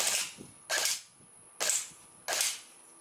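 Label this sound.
airsoft rifle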